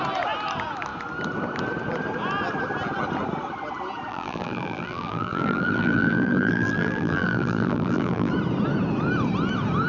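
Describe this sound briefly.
Emergency-vehicle siren sounding throughout, switching between a slow rising-and-falling wail and a fast repeating yelp, over low background noise.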